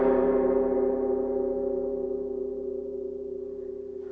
It's often interesting to speak in the tubes or the cisterns. Resonance are huge, even more if it's empty. In the abandoned mines, near everything is derelicted, so it's a great playing field. Nothing to say is not a good thing in fact ; you have to say something, even if it's whatever. In first I speak stupid things on a hole on the cistern summit. After, I say other stupids words in a long tube going threw the cistern. I was not sure it was really connected and it was 2 meters high. I had to climb and to do a traction force with arms to speak... It would be really interesting to speak some intelligent things in a place like that.
Differdange, Luxembourg, 16 April 2017, ~11:00